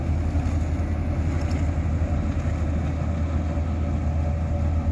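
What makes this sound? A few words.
tractor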